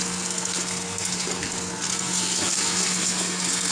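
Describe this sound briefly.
Sabudana tikkis, patties of potato and soaked sago, sizzling as they shallow-fry in hot oil in a nonstick frying pan.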